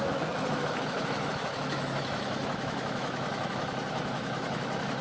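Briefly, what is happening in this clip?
Truck engine idling steadily, a faint low hum under an even wash of noise.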